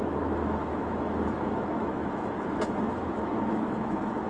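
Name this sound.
car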